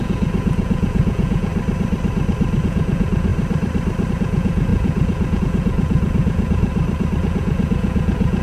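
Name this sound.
engine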